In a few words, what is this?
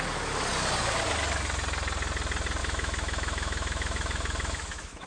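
insects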